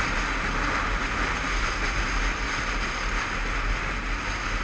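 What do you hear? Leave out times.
Steady wind rush over a helmet-mounted camera on a Honda CBF500 motorcycle at road speed, with the engine and tyre noise underneath.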